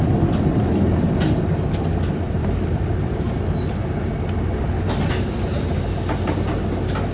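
Cabin running sound of an Isuzu Erga PKG-LV234L2 diesel city bus moving slowly and easing almost to a stop: a steady low engine hum with a few light clicks and rattles.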